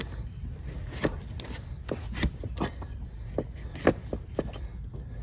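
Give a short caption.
A flat hoof knife slicing and paring through a donkey's overgrown, curled hoof horn: a run of crisp, irregular cuts and scrapes.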